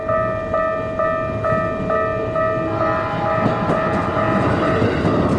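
Japanese level-crossing warning bell ringing in an even ding-ding about twice a second. From about halfway, the noise of a Keikyu commuter train running through the crossing close by builds up over it.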